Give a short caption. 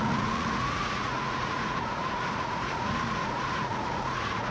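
Pickup V8 engines launching at full throttle in a street race.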